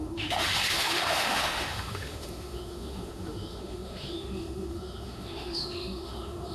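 A cast net landing on a pond and splashing into the water for about a second and a half, about half a second in, loudest at its middle. Afterwards a few short bird chirps over a steady outdoor background.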